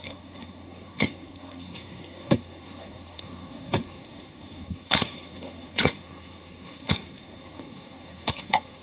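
A series of sharp knocks, seven strong ones about one to one and a half seconds apart, with a few lighter knocks near the end, over a faint steady hum.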